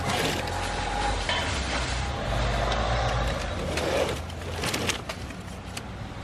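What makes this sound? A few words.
water bottle cases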